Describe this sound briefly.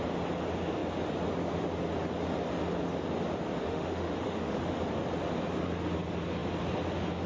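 Steady cabin noise of a Cessna Caravan in flight: its PT6A turboprop and propeller give a constant low hum under a loud rush of air.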